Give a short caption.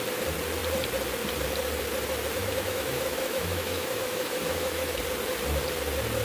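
Sound picked up by a GoFish Cam fishing camera out on the line: a steady mid-pitched hum over low, uneven rumbling of water, with a few faint clicks.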